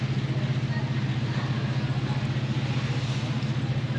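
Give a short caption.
A ferry's engines running steadily, heard on board as a low hum with a fast, even pulse under a wash of noise. Faint passenger voices come through now and then.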